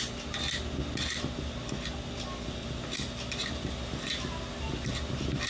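Irregular light metallic clicks, about a dozen, from a screwdriver working screws into a metal Ver3 airsoft gearbox shell and the shell being handled as it is closed up.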